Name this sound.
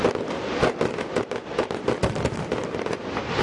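fireworks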